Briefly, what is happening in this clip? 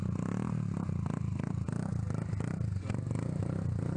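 Small motorcycle engine.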